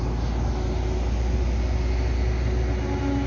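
Heavy city buses passing close by: a steady low rumble with road noise, an electric bus going by and an articulated bus following behind it.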